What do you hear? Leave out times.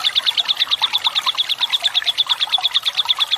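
Lovebird giving a long, very rapid chattering trill (ngekek panjang) over a steady sound of running water.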